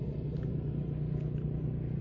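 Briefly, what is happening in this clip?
A distant motor running steadily as a low hum, with a thin, steady high-pitched whine above it.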